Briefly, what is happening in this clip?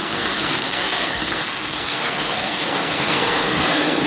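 Angle grinder running steadily against metal, a high whine over a hiss.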